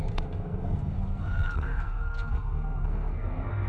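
2013 Dodge Challenger doing a burnout: the engine running hard under a steady low rumble while the tyres squeal and skid, a wavering high squeal over the top.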